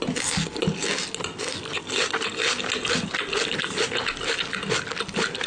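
Close-miked chewing of a forkful of bean sprouts: dense, irregular wet mouth clicks, smacks and crunches, several a second.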